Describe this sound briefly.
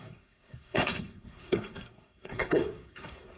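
Irregular knocks, thuds and scuffs of footsteps on a debris-strewn floor.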